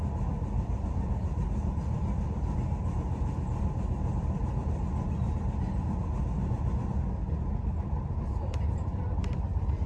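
Tyne and Wear Metro Class 994 Metrocar running at speed, heard from inside the car as a steady low rumble of wheels and traction. Two short sharp clicks come near the end.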